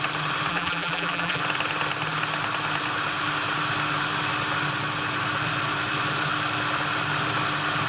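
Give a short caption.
JMD-1 benchtop milling machine running steadily as a 4 mm end mill cuts a pentagonal pocket into a duralumin ball.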